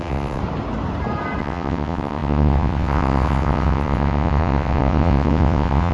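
Steady city traffic noise from passing cars, with wind buffeting the microphone in a low rumble.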